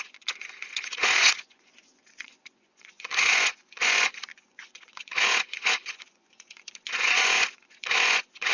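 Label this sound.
sewing machine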